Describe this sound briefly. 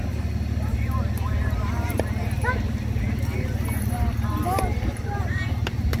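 Indistinct voices of softball players calling out across the field, over a steady low rumble, with a few faint sharp clicks.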